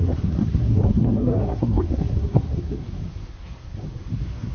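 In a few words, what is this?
wind noise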